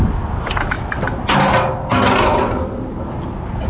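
Braided magnet-fishing rope hauled in by hand and dragged over an aluminium gangway railing. A few light clicks come about a second in, then two louder scraping rubs of rope on metal.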